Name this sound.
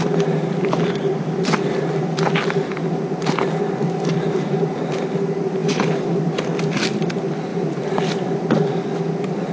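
footsteps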